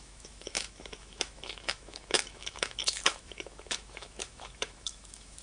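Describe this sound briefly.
Biting and chewing of a chocolate-shelled mousse cake, the hard chocolate coating cracking in many irregular, sharp crunches.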